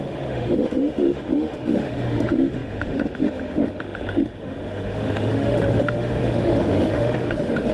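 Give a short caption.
Enduro dirt bike engine revving hard and backing off over and over as it is ridden through a race test.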